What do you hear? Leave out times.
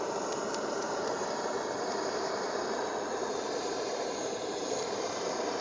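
Handheld gas blowtorch burning with a steady rushing flame, held against raw meat to singe it.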